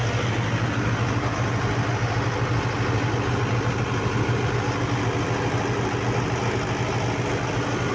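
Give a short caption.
Large diesel generator set's engine running steadily at a constant speed, loud in the enclosed generator room.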